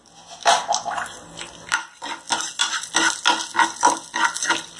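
Steel ladle stirring chana dal and urad dal in a nonstick frying pan: the ladle scrapes the pan and the dry lentils rattle, in quick irregular strokes starting about half a second in.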